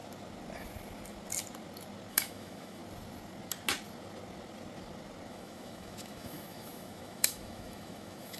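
Small parts of a TPOB Troll hair clipper being handled while it is taken apart: scattered sharp clicks and taps, four of them standing out, over a faint steady hiss.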